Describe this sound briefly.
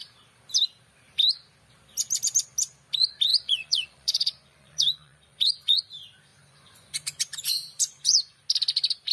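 Male kolibri ninja (purple-throated sunbird) singing excitedly and without pause: fast runs of high, thin chirps, sweeping notes and rattling trills in varied phrases that carry mimicked calls of other birds. A faint low hum sits underneath.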